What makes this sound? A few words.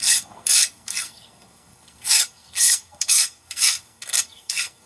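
hand file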